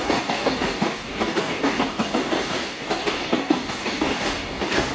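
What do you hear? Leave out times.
Freight train of container flatcars passing through: a steady rumble with a quick, regular clickety-clack of wheels over the rail joints.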